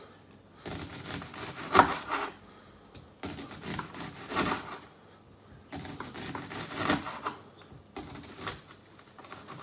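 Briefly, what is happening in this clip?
Large kitchen knife slicing a red onion on a chopping board.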